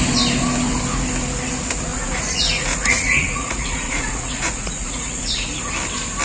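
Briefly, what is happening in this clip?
Outdoor ambience: scattered short bird chirps over a steady background hiss.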